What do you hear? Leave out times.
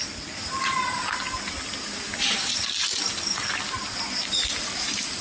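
Wire mesh being handled and pulled straight by hand.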